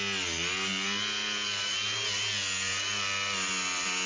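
Handheld electric power tool running steadily as it sands old paint off the deck of a Sunfish sailboat, with a high whine whose pitch dips slightly now and then as the tool is pressed against the surface.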